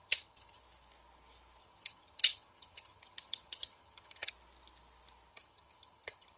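Small irregular clicks and taps of a Ledger Nano X hardware wallet's casing parts as the top cover is handled and fitted onto the housing, a few seconds apart, the loudest about two seconds in.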